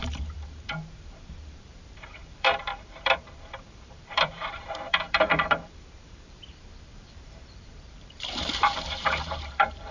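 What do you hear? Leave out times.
Water splashing and sloshing at the side of an aluminium boat as a hooked bass is played and scooped up in a landing net, with two louder bursts of splashing and sharp knocks and clicks in between.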